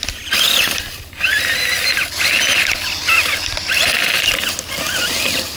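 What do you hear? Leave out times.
Electric RC snowcat (Kyosho Blizzard EV) driving in stop-start bursts, its motor whining briefly and its tracks clattering and grinding, which the driver takes for something stuck in the track.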